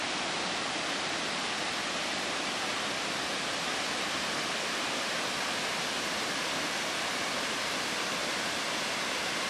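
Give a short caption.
Steady, unbroken rush of water from a waterfall cascading over rocks.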